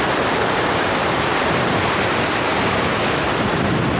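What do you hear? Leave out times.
Ocean surf breaking and washing in the shallows: a steady, continuous rush of waves.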